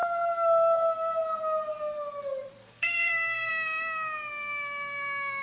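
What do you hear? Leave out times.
Tabby cat yowling: two long, drawn-out meows, each slowly falling in pitch.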